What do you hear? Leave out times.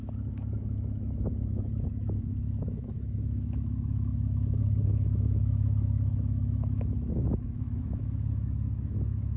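A steady low mechanical hum from a running motor, unchanging throughout.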